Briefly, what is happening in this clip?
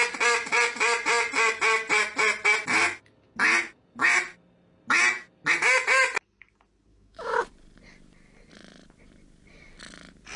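Squeaky dog toy being chewed by a chocolate Labrador.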